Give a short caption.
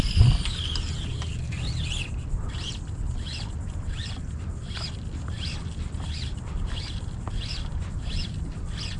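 Open-water ambience on a tidal flat.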